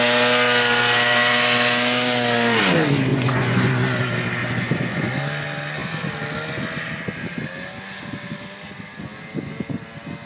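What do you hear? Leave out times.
Polaris 800 Switchback Assault snowmobile's two-stroke twin engine pulling through deep powder. Its pitch climbs as the throttle opens, holds high and steady at its loudest while the sled passes close.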